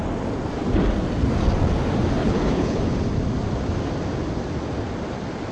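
Long rumble of a huge explosion: a dense, rushing noise, heaviest in the lows, that holds steady and cuts off abruptly at the end.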